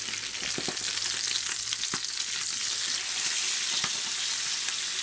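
Sea bass fillets sizzling steadily in hot butter in a frying pan. A few sharp knocks and scrapes come from a wooden spatula as the fillets are flipped over.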